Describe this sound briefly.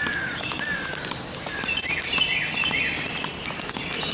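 Wild birds singing.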